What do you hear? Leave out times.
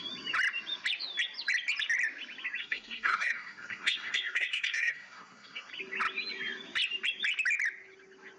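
Many caged birds in an aviary chirping and calling together: a dense, overlapping chorus of quick high chirps and trills, with a couple of brief lulls.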